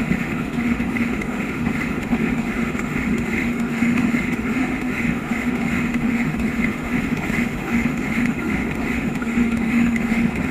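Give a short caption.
Steady road and wind noise of a bicycle rolling along a paved street.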